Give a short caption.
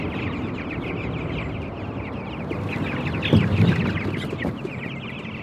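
A flock of three-week-old broiler chicks peeping constantly in many short high calls.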